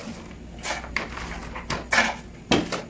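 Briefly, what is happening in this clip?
Broth ingredients going into a large stainless steel stockpot.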